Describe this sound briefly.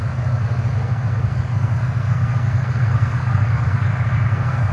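Diesel locomotives of an approaching Union Pacific freight train: a low, steady rumble that grows slowly louder as the train draws near.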